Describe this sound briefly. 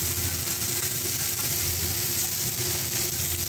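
Marinated chicken drumsticks sizzling steadily as they fry in hot fat in a pan.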